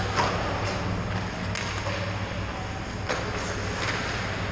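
Ice hockey play in an indoor rink: skates scraping the ice and about four sharp clacks of sticks and puck, over a steady low hum.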